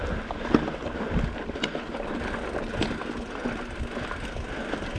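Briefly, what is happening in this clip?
Rockrider XC900S mountain bike riding over rough quarry ground: tyres crunching on gravel and stone, with scattered clicks and knocks from the bike.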